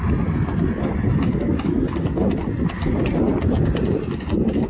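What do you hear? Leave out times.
Hooves of a Friesian horse clip-clopping steadily on an asphalt road as it pulls a driving carriage, over a steady low rumble of road and wind noise.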